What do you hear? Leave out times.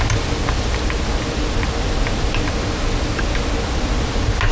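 Scattered small plastic clicks and ticks from a two-pin wire connector being handled and pushed together by gloved hands.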